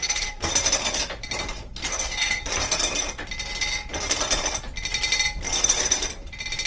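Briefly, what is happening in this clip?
Pre-1910 Frick sawmill carriage travelling along its wooden track, drawn by a cable wound on a drum: a continuous fast clatter and rattle of iron parts, with a high metallic ringing that comes and goes.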